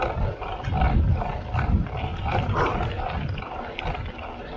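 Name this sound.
breathing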